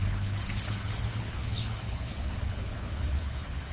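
Outdoor street ambience: a steady low rumble of traffic with a single short, falling bird chirp a little before the middle.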